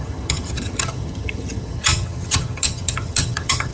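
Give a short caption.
Close-miked ASMR handling sounds: irregular crisp clicks and taps from hands and a prop tool worked right at the microphone.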